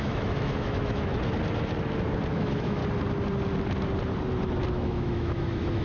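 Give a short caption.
A vehicle engine running continuously through a lap on a racetrack.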